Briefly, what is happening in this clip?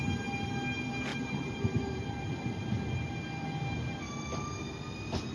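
Alstom Régiolis regional train pulling away under electric traction, its traction inverters whining in a set of steady tones over a low rumble.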